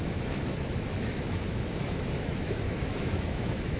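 Steady rushing noise of wind buffeting the microphone, over the rush of a fast-flowing, swollen river.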